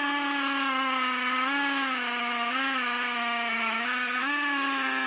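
Skil 20V cordless hammer drill running steadily under load as its masonry bit bores into concrete, a loud whine whose pitch lifts briefly three times as the load shifts. It cuts off right at the end.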